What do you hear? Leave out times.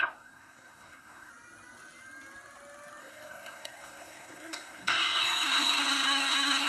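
Small wood lathe spinning up.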